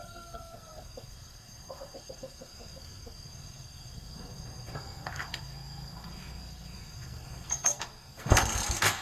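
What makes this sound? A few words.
motorcycle engine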